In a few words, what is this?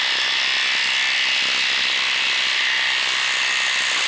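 impact driver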